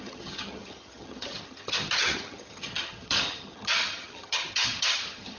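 Kendo sparring: a series of sharp wooden knocks and clacks, about eight of them, starting about two seconds in and coming every half second or so, each with a short echo.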